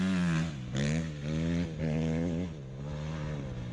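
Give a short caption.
Motocross bike engine running hard off-road, revving up and falling back over and over as the throttle is worked.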